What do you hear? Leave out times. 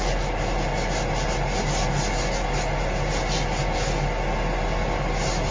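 Sandpaper rubbed by hand in quick back-and-forth strokes, coming in spells, over the engine-room bilge surface as it is prepared for topcoat. A steady machinery hum with a fixed tone runs underneath.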